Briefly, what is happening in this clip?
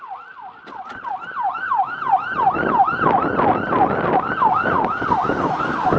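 Police siren sounding during a pursuit. A slow rising and falling wail is cut by a short burst of noise.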